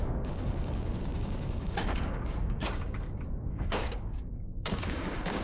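A fusillade of rifle fire: many guns shooting at once in a dense, steady crackle, with clusters of sharper shots about one and a half, three and a half and four and a half seconds in.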